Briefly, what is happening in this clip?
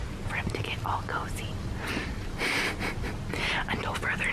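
A woman whispering in short, breathy phrases over a low steady hum.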